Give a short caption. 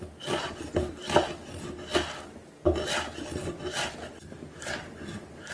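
Chef's knife slicing a stack of basil leaves into thin strips on a wooden cutting board.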